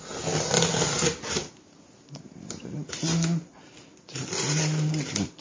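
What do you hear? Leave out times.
A hobby knife slicing through packing tape along the seams of a cardboard box, in several scratchy strokes. A man's low wordless vocal sounds come with some of the strokes.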